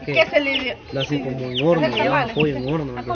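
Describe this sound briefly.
Chickens clucking, with short repeated calls and a few high chirps.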